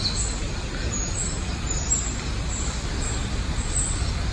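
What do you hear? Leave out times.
Outdoor ambience: a steady low rumble with small high chirps repeating throughout.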